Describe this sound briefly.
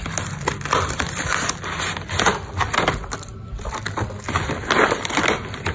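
Unboxing handling noise: a cardboard box being opened and its plastic tray slid out, with plastic wrapping and bubble wrap crinkling. Irregular rustles and clicks throughout.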